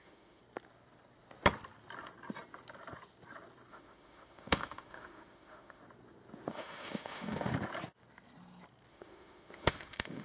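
Three sharp chops of a Cold Steel Special Forces shovel's sharpened steel blade into the trunk of a dead sapling, a few seconds apart, with rustling between them.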